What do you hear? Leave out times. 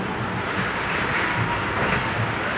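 Heavy rain on a car and the car's steady low rumble, heard from inside the cabin while driving through a flooded street.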